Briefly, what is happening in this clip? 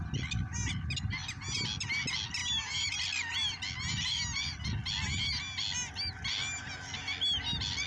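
A flock of black-winged stilts calling.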